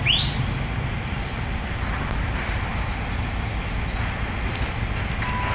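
Outdoor ambience: a short rising bird chirp right at the start, over a steady high insect drone that grows a little louder about two seconds in, with a low rumble underneath.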